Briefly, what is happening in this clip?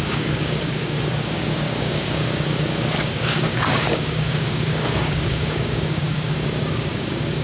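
Steady low outdoor background rumble.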